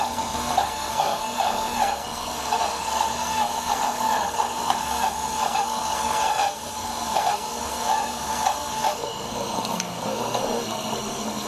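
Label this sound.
bandsaw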